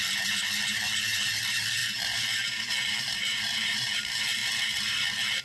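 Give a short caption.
High-speed rotary tool with a carbide burr grinding into a two-stroke chainsaw crankcase, cutting (trenching) the transfer passages.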